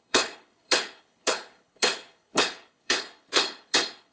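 Hand hammer striking a red-hot bar of coil spring steel held against the anvil: nine sharp, ringing blows a little under two a second, coming slightly faster near the end, as the hot stock is straightened and squared up.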